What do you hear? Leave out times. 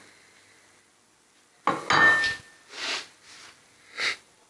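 Dishes and glasses clinking together as they are handled.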